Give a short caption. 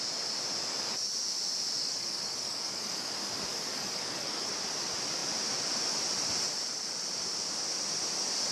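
Steady rush of a river flowing through forest.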